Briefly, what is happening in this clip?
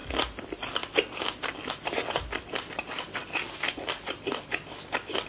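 Close-miked chewing of crunchy shredded green papaya salad, a steady run of many small irregular crunches.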